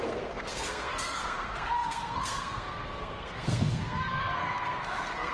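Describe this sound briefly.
Thuds of stamps and landings on a carpeted wushu floor during a sabre routine.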